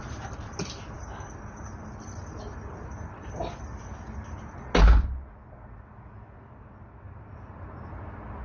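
A metal rooftop door slams shut with one heavy thud about halfway through, after a few faint clicks; afterwards only a low steady background hum remains.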